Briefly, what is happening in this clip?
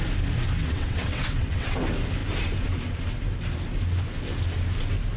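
Steady low background rumble.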